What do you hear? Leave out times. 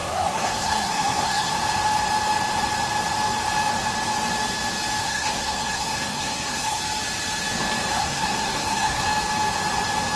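San Ace 6000 RPM axial fan powered up at 12 V.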